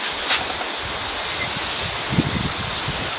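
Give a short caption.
Bonsai scissors snipping juniper twigs.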